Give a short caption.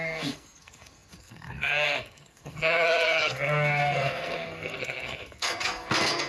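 Zwartbles ewes bleating: three long, wavering bleats, one after another.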